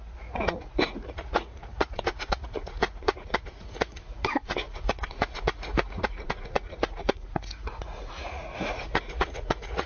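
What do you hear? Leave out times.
Close-miked chewing of small beaded food.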